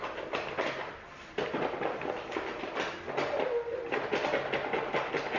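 A Chipotle burrito bowl of rice, beans and lettuce shaken hard in its lidded foil takeout container to mix it: a fast, uneven, crunchy rattling of the food against the foil and lid.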